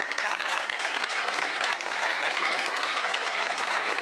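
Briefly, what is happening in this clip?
Sustained applause from a seated audience: many people clapping steadily after a speech ends.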